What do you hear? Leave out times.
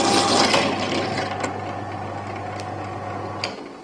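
Drill press running as it bores holes through a steel knife blank.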